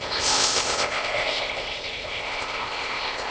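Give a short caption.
A 1988 Radio Shack Toyota Hilux Super 4x4 radio-controlled truck's electric drive motor and gearbox whirring in spurts as the throttle is worked, with tyres rubbing and scraping on a wooden plank.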